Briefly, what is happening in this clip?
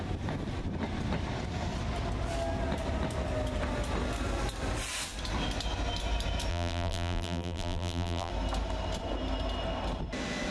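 Loco-hauled passenger train of Mk3 coaches passing close by at the platform: a steady rumble of wheels on rail.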